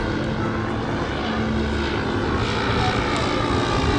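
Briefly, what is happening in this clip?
The four propeller engines of a giant-scale radio-controlled Boeing B-17 model running in flight.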